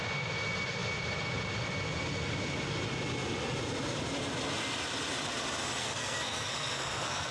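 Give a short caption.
Boeing 747-400's four jet engines at takeoff thrust as it rolls down the runway: a high whine over a loud steady roar, dropping in pitch as it goes past and slowly fading as it draws away.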